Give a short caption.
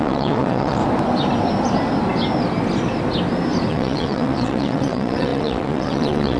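Many small birds chirping continuously, with quick, closely spaced high calls, over a steady low background din.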